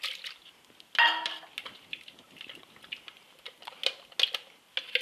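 Kitchenware knocking as pea pod purée is scraped from a plastic food processor bowl into a metal food mill: one louder clink with a brief ring about half a second in, then a few light scattered knocks and scrapes.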